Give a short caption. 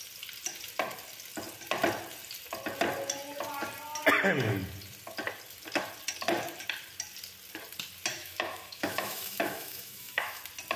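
Wooden chopsticks stir and toss bean sprouts and pork in an aluminium pot over a gas flame. The food sizzles while the chopsticks knock and scrape against the pot in irregular clacks.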